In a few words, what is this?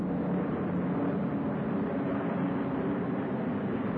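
aircraft engine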